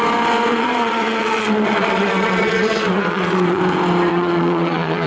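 A pack of four-cylinder compact race cars running at racing speed around the oval, several engines heard at once. Some engine notes slide down in pitch about halfway through as cars ease off for the turn.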